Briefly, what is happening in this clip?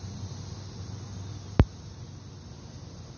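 A steady, high-pitched chorus of insects, crickets or similar, with a faint low hum beneath it. A handful of sharp clicks stand out over the chorus, three of them much louder than the rest.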